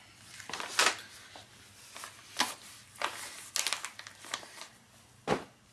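Tissue-paper sewing pattern pieces rustling and crinkling as they are pulled from the envelope and unfolded, in a series of short rustles. A soft knock on the wooden floor comes about five seconds in.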